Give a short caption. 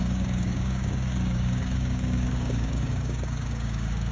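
Diesel dump truck engines idling with a steady low running sound.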